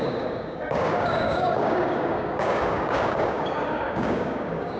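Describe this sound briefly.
Paddleball rally.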